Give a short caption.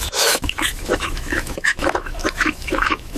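Close-miked eating of king crab: a steady run of chewing, biting and wet mouth sounds on crab meat, mixed with crackling clicks as the crab's shell is pulled apart.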